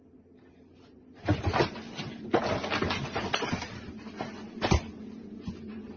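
Crashing and clattering as a refrigerator lurches under a man jumping off its top and its door swings open: a quick run of knocks and rattles starting about a second in, with the loudest bang about four and a half seconds in.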